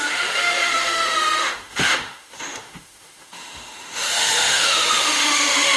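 Cordless drill driving wood screws through a metal hinge into a wooden gate, in two runs: the motor whine drops in pitch as each screw bites in. A short sharp knock falls between the runs, about one and a half seconds in.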